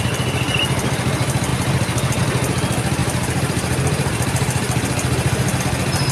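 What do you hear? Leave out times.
Heavy vehicle diesel engine idling steadily.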